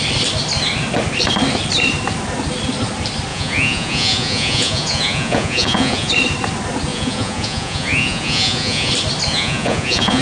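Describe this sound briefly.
Birds chirping over a steady outdoor background.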